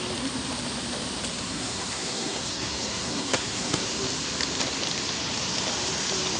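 Steady rain hiss with scattered ticks of drops, over wet ground.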